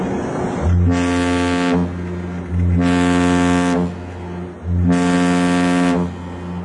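A large ship's horn sounding a series of loud, deep blasts, each a little over a second long, about every two seconds: three full blasts and the start of a fourth near the end. Repeated short blasts at approaching small boats are the warning (danger) signal.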